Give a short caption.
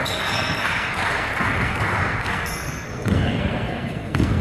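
Basketball game on a hardwood court in an echoing sports hall: sneakers squeaking, the ball bouncing and players shouting.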